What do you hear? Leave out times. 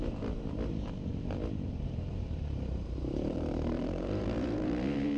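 Dirt bike engine heard from on the bike, revving up and down again and again as the throttle is worked through the gears.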